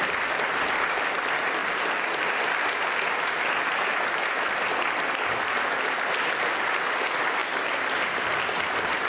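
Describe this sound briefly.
Concert audience applauding steadily without a break.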